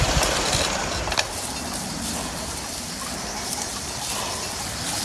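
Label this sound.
goat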